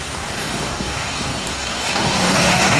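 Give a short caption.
A vehicle driving, its engine and road noise steady.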